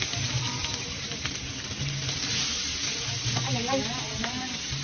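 Chopped vegetables and meat sizzling in oil in a frying pan while a wooden spatula stirs them, with short clicks of the spatula against the pan now and then.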